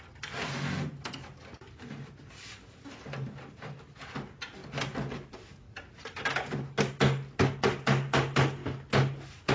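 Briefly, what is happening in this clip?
Plastic back cover of an old Panasonic CRT television being fitted onto the set and screwed down: repeated knocks, clicks and scraping of the plastic casing.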